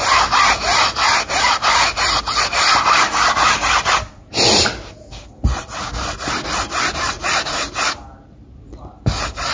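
Foam brush scrubbing acrylic paint back and forth across a textured canvas: a quick run of rasping strokes, about three a second, that stops twice briefly, with one short louder noise about halfway through.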